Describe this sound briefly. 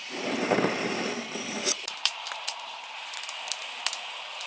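A knife blade drawn through a pull-through knife sharpener.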